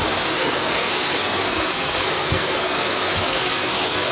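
Beef steak sizzling in a frying pan: a steady, even hiss, with a faint knock about halfway through.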